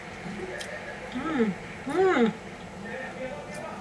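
A woman humming twice, "mm" rising and falling in pitch, while chewing a mouthful of tinned stewed meat and savouring it.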